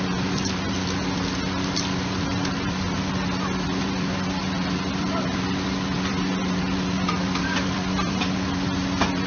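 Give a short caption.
Steady roar of a high-flame gas wok burner, with a constant hum from the big kitchen fan, as noodles sizzle in the wok. A few short scrapes or clacks of the metal spatula on the wok stand out now and then.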